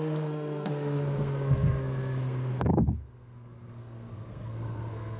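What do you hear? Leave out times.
A motorboat engine running past, a steady hum whose pitch slowly falls.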